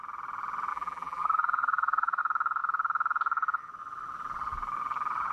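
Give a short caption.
Dense, steady chorus of many frogs calling at dusk.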